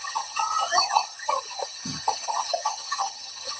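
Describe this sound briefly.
Children talking on a television programme, heard off the TV set as filmed by a phone.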